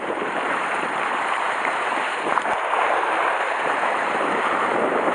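Sea surf washing against a rocky shore: a steady rushing of breaking waves.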